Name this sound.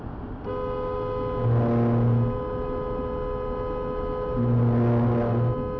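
vehicle horn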